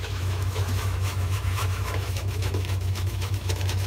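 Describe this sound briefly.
Shaving brush scrubbing thick lather onto a bare scalp: a soft, fast bristly rasping, over a steady low hum.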